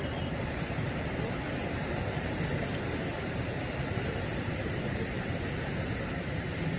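Floodwater rushing hard in a swollen river and surging against a low bridge: a steady, unbroken rushing noise.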